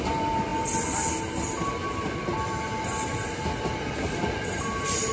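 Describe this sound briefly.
Ex-Tokyo Metro 6000-series electric commuter train running past close by: a steady rumble of wheels on rail with thin wheel squeal that holds one pitch.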